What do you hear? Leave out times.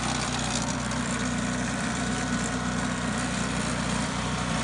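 Small engine of a Pansy walk-behind mini cultivator starting: a couple of short bursts.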